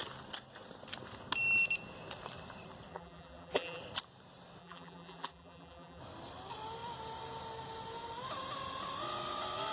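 JHE42B finder buzzer on an FPV quad gives one loud, short, shrill beep about one and a half seconds in. Through the second half a vehicle's engine grows louder and rises in pitch as it approaches.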